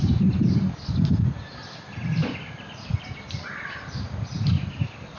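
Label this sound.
animal call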